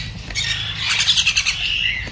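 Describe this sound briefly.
Young parrot chicks squawking and calling without a break.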